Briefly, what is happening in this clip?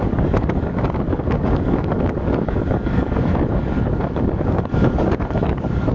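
Wind buffeting the microphone of a rider in an open-sided auto-rickshaw on the move, over the rickshaw's engine and road noise. It is a steady, heavy rumble throughout.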